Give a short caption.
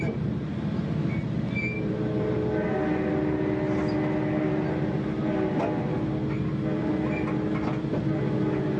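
Inside a commuter-train coach rolling slowly: a steady low rumble from the wheels and running gear.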